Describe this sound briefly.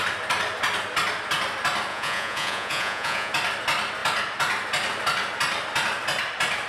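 2008 Honda VTX 1300C's V-twin idling through aftermarket Vance & Hines pipes: a loud, steady run of even exhaust pulses.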